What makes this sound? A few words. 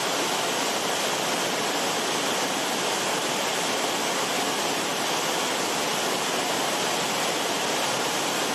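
stream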